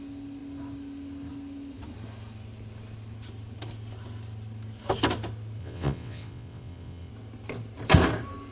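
Plastic 3D printer filament spools knocking and clattering as they are turned and shifted by hand on a rack rod: a few knocks in the second half, the loudest near the end. Under it a steady low hum drops in pitch about one and a half seconds in.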